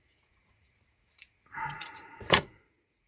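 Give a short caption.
Small fly-tying tools handled at the bench.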